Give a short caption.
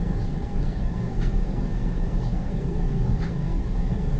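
Oil-paint brush strokes on a canvas panel, a soft scratchy brushing, over a steady low hum in the room.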